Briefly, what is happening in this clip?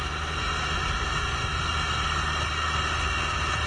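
East Wind YCT365S-S mini crawler dozer running loud and steady while pushing soil and rock and driving past close by, a steady whine riding over the engine note.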